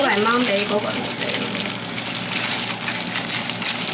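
A child says a short word at the start, then a clear plastic garment bag crinkles and rustles continuously as it is handled.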